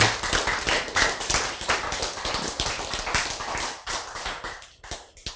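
Audience applause from a small group clapping, dying away about four and a half seconds in.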